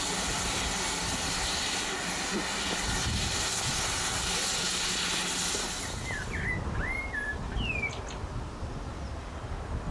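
Steady steam hiss from a standing GWR Small Prairie steam locomotive, which stops about five and a half seconds in. A few short bird chirps follow.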